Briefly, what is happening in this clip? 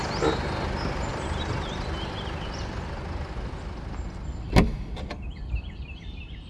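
Dodge Ram camper van's engine running with a low rumble that slowly fades out.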